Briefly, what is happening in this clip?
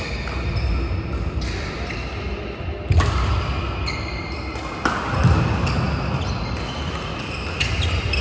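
Badminton hall in play: scattered sharp racket strikes on shuttlecocks, short squeaks and thuds of shoes on the court mats, echoing in the large hall.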